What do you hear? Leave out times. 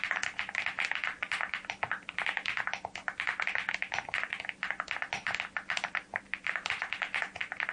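Fast, continuous typing on a LEOBOG Hi75 aluminium-case mechanical keyboard fitted with linear switches: a dense stream of keystroke clacks, broken by a few short pauses.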